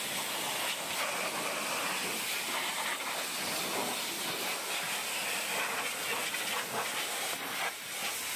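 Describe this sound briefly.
Pressure-washer jet spraying water against a car's wheel and body panels: a steady, continuous hiss.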